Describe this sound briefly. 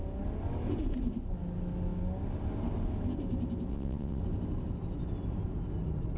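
Single-turbo 2JZ-GTE straight-six of a Toyota Supra heard from inside the cabin: a steady low drone.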